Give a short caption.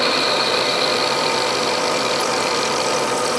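Bridgeport vertical milling machine plunge-cutting with an oiled 1/2-inch end mill into round bar stock: a steady, loud cutting and spindle sound with several even tones.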